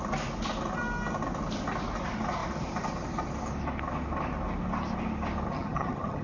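Motorized potter's wheel running with a steady mechanical rumble while wet clay is shaped on it, with a brief faint high tone about a second in.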